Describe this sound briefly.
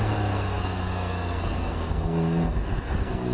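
Exhaust of a Porsche 991 Carrera heard right at the tailpipes under hard acceleration. First comes the 3.8-litre naturally aspirated flat-six, its pitch climbing steadily.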